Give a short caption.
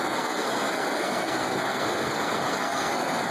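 Ocean surf breaking and foaming in the shallows: a steady rush of water.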